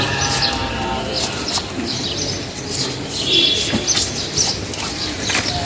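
Knife blade scraping scales off a whole fish on a wooden block, short rasping strokes one after another. Bird chirps and calls come through in the background.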